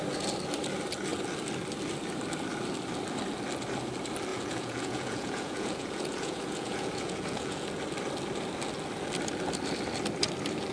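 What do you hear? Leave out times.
Steady running noise of a model freight train heard from a camera riding on the train itself: the hum and rumble of wheels and motor on the track, with faint scattered clicks.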